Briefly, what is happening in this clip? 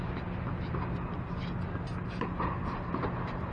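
Tennis balls struck by rackets in doubles rallies.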